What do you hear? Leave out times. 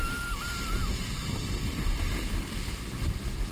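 Canoe hull sliding over packed snow while being towed, a steady low rumble with wind on the microphone.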